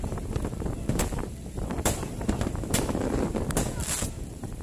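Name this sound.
fireworks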